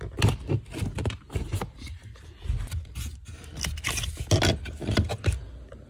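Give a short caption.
Plastic interior trim panels of a Volkswagen Caddy being unscrewed and pried loose by hand: a string of clicks, knocks and scrapes of hard plastic.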